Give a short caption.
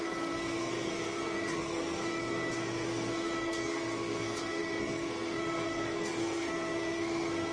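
Articulating boom lift's power unit running steadily as the boom moves the platform, a constant droning hum at one unchanging pitch.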